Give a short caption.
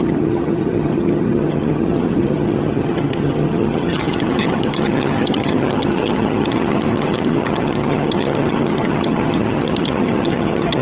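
Steady road and engine noise inside a moving car, with frequent irregular clicks and rattles from the camera's hanging strap knocking against the camera.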